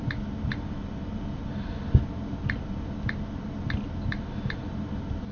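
Key taps on a smartphone's touchscreen keyboard as a username and password are typed: about ten short, sharp ticks, irregularly spaced, with one dull thump about two seconds in.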